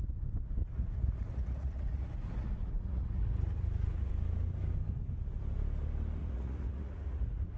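Wind buffeting the microphone in a loud, uneven low rumble, over the steady rush of fast-flowing floodwater from a river above its alarm level.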